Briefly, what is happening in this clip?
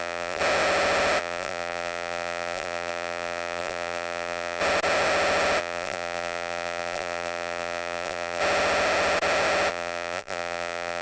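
The 'I'm Peppa Pig' voice clip overlaid on itself so many times that the voices merge into a steady, dense static-like noise with a hum.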